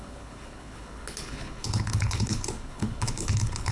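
Typing on a computer keyboard: a quick run of keystrokes starting about a second in and going on to the end.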